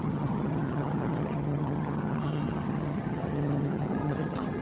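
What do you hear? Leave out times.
Heavy city street traffic: a steady rumble of car and bus engines and tyres.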